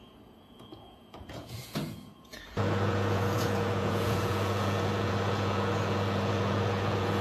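Samsung GE83X microwave oven: a few faint taps on its control panel, then, a little under two and a half seconds in, the oven switches on and runs with a loud, steady hum.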